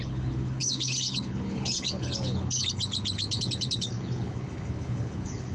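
Caged lovebirds chirping shrilly in short clusters, then a rapid chatter of about ten sharp chirps a second around the middle that stops near three and a half seconds in.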